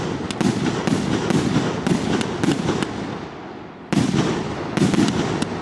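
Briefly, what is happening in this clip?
A 1.5-inch, 81-shot consumer firework cake firing its shells in quick succession.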